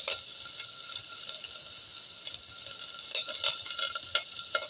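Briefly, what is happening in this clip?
Chopped onion pieces dropping into a stainless steel pan: light, scattered taps and patters on the metal over a faint steady hiss.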